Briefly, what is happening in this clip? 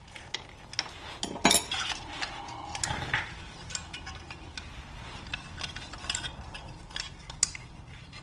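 Scattered metal clinks and taps of hand tools and motorcycle parts being handled as the clutch cable is worked out of the sprocket cover. A few louder knocks stand out.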